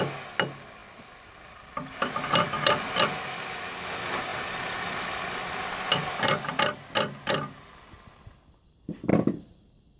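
Sharp metallic clicks and clinks in two quick runs as hand tools and a bar clamp are worked against a marble cladding slab, then a single dull knock near the end.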